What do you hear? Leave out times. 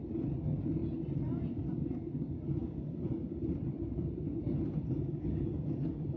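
Airliner cabin noise heard from a window seat during the descent: a steady low rumble of the jet engines and airflow, unchanging throughout.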